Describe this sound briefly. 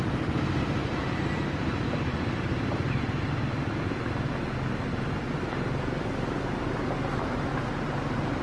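Steady low background rumble, with a few faint high chirps now and then.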